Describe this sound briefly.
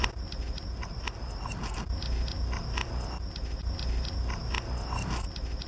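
Loud chewing layered from several clips of one man eating: a dense, irregular run of mouth clicks and smacks over a low rumble, with a steady high thin tone underneath.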